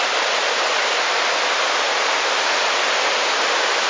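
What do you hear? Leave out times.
Waterfall on a mountain river: a steady, even rush of falling water with no separate splashes.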